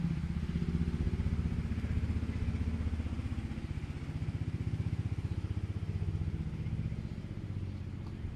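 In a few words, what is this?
truck engine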